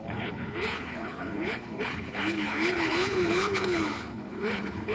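A large group of motorcycles running close together, several engines revving up and down. Near the middle, one engine revs up and down quickly four or five times.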